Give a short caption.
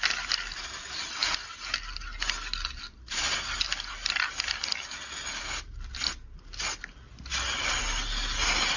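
Aerosol spray-paint can hissing in repeated bursts with short breaks between them. It is sprayed in passes over cut metal letters.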